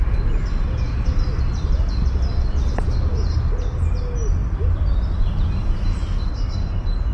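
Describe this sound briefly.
Songbirds chirping and singing in many short calls over a low steady rumble.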